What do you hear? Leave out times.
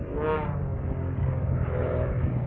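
Propeller-driven aircraft engine running steadily in a low hum.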